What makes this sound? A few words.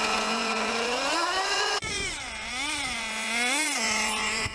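RC car engine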